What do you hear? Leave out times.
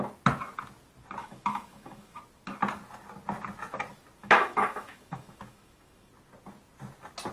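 Plastic top cover of a mini washing machine being pried and worked loose by hand and with a screwdriver: irregular clicks, knocks and scrapes of the plastic latches and panel shifting.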